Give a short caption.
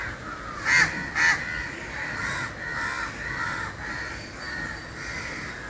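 Crows cawing on and off.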